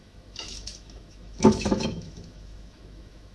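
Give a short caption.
Raw cabbage pieces and grated carrot being packed by hand into a large glass jar: scattered knocks and clinks against the glass, with short rustles of the cabbage between them.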